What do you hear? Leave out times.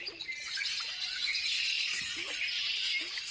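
A dense chorus of many wild songbirds chirping and calling together.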